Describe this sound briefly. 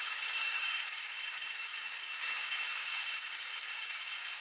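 CNC router spindle running steadily, its bit milling round pockets, a loud machine noise with a high-pitched whine.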